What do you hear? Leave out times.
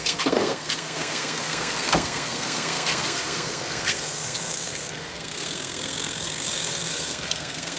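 Boat engine running steadily under a hiss of water against the hull, with a few knocks.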